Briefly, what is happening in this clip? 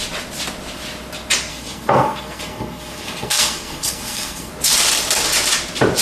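Metal baking tray knocking on the kitchen counter and baking paper crinkling as they are handled: a few separate sharp knocks.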